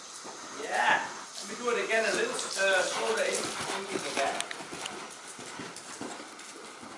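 A voice talking indistinctly for a few seconds over the soft hoofbeats of a horse trotting on arena sand.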